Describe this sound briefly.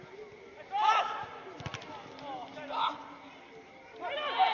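Footballers' shouts and calls on an open pitch: indistinct voices in irregular bursts, with a few short sharp thuds of the ball being kicked.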